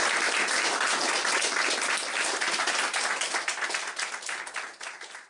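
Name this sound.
applause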